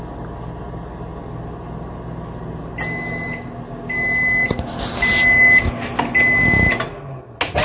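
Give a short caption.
GE over-the-range microwave oven running with a low steady hum.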